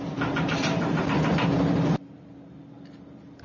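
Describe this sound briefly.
Food being tossed by hand in a stainless steel mixing bowl over a steady kitchen hum.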